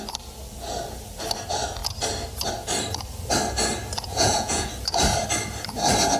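A person's quick, heavy breathing in short puffs about once a second, growing louder toward the end, with small clicks among the breaths.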